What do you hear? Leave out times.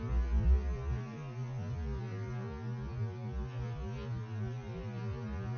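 Honeybees buzzing at a hive entrance.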